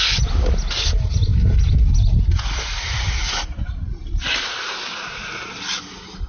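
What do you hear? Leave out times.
Steel trowel scraping and smoothing the surface of a freshly poured wet concrete slab, in repeated short strokes, with low rumble in bursts.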